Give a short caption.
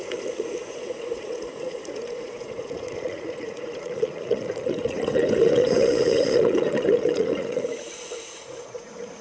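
Scuba diver breathing through a regulator underwater.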